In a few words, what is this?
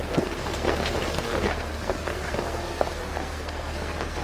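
tyres on gravel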